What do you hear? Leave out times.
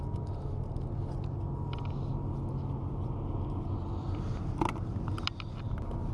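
Wind rumbling steadily over an action camera's microphone.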